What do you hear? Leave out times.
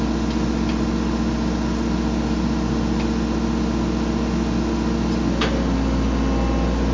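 Hydraulic excavator's diesel engine running steadily, heard from inside the operator's cab, with a few faint clicks.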